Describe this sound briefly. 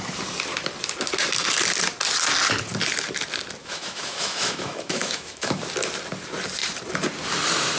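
Plastic packets and cardboard rustling and scraping as they are worked out of a tightly packed cardboard box, in irregular bursts.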